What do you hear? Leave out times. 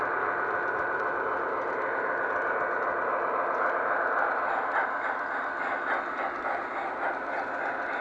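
MTH O-gauge model train running on three-rail O-31 track, heard up close from a camera riding on it: a steady rolling rumble and motor whine.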